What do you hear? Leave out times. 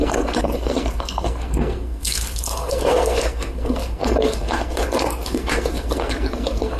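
Close-miked wet chewing and lip-smacking of two people eating soft seasoned fried snacks with dipping sauce.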